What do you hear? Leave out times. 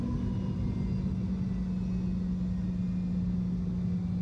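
Boeing 717's rear-mounted Rolls-Royce BR715 turbofans, heard from inside the cabin, in reverse thrust right after touchdown: a loud rumble with a high whine.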